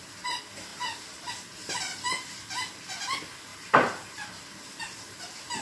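Squeaker inside a plush moose toy squeaking in short, rhythmic squeaks, about two a second, as a poodle puppy chomps on it. One much louder sharp squeak or snap comes about four seconds in, then a few more squeaks near the end.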